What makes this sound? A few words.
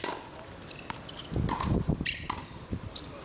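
tennis ball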